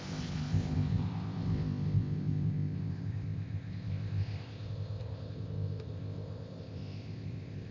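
Rain falling on a wet street with a motor vehicle's engine rumbling close by, loudest a second or so in and easing off over the following seconds.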